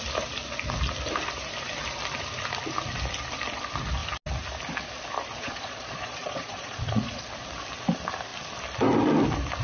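Sliced onions sizzling in hot oil in a pressure cooker, with a steady frying hiss and the light scrape and clink of a spoon stirring them. About eight and a half seconds in there is a short, louder burst of sizzling and scraping.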